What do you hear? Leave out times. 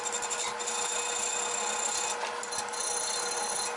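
Electric drill running with a steady whine as a small bit drills out the rivet of a cast-iron can opener.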